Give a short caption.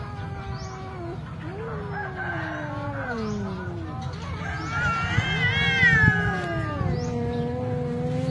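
Two tabby cats caterwauling at each other in a face-off: long drawn-out yowls that mostly slide down in pitch, some wavering up and down. This is threat yowling before a possible fight.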